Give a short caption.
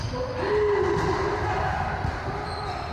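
Echoing gym hubbub of a volleyball game.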